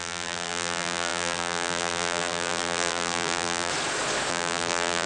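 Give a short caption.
Tractors and a working onion loader running steadily, a continuous mechanical din with a rushing, rattling hiss from the elevator conveyor.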